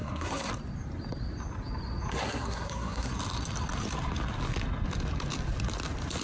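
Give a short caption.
Crusty, icy snow crunching and crackling under the knobby tyres of a Cross-RC UC6 Ural 4320 6x6 scale RC truck as it crawls through a snow heap.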